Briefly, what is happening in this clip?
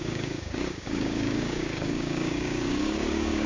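Crossfire 250 dirt bike engine running as the bike is ridden along a rough dirt trail, the engine note rising and falling as the throttle is opened and eased, with brief dips now and then.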